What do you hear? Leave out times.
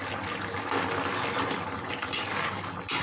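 Steel spatula stirring a thin potato and soya-chunk curry in a metal kadhai: wet sloshing of the gravy in irregular swells, with occasional sharp clinks of the spatula against the pan.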